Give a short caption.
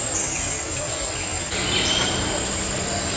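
Forest ambience: a steady high-pitched insect drone.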